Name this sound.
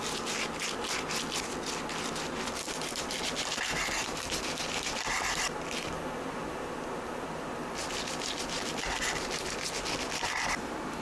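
plastic gloves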